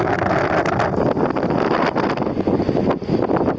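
Wind buffeting the microphone in gusts, over the steady hum of a boat's engine.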